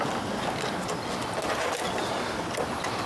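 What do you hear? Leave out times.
Plastic cable ties handled in the fingers: a few faint scattered clicks over a quiet outdoor background.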